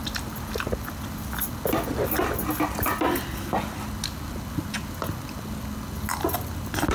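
Scattered light clicks and taps of a small plastic spoon against a plate as food is scooped up, over a faint steady room hum; all sound cuts off abruptly near the end.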